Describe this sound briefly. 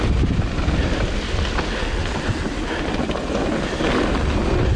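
Wind rushing over the camera microphone as a mountain bike descends a wet dirt trail at speed, with a steady low rumble of tyres over dirt and rocks and scattered knocks and rattles from the bike.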